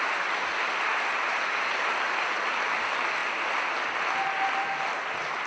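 Audience applause, a dense clapping wash that slowly dies down, with a brief whistle about four and a half seconds in.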